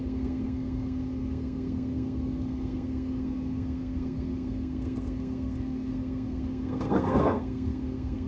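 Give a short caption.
Kitchen dishes knocked and set down on a countertop.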